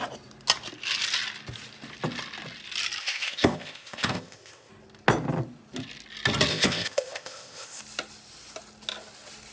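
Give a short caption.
Bubble tea being made by hand.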